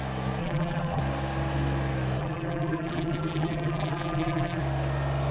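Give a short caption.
A John Deere 755 compact tractor's diesel engine runs steadily.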